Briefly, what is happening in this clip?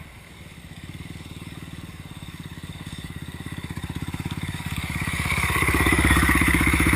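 KTM dirt bike engine running as the bike rides up close, getting steadily louder.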